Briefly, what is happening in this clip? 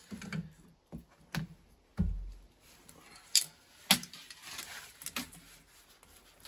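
Scattered clicks and knocks of small parts and tools being handled at an open shower valve.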